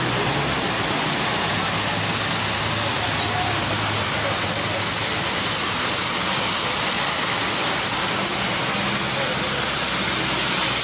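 Heavy rain pouring steadily while cars and motorbikes drive through floodwater on the road, their tyres splashing and throwing up spray over the low running of their engines. The splashing swells about halfway through and again near the end.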